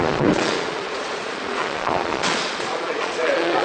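Boxing gloves thudding as punches land in sparring: a few sharp hits, the loudest about half a second in and two more around two seconds in, over background voices in a gym hall.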